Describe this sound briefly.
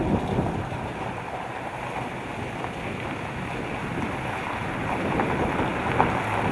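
A 1963 Chevy II's engine running as the car approaches and rolls over gravel, growing louder as it comes close.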